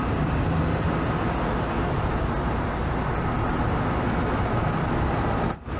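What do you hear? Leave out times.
City buses driving past, their engines running amid traffic noise, in several takes that each break off abruptly.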